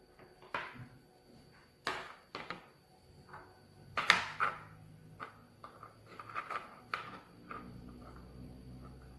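Light knocks and clatters of a plastic plate and small objects being set down on a wooden tabletop, the loudest about four seconds in, with softer clicks of handling between them. A low steady hum starts about seven and a half seconds in.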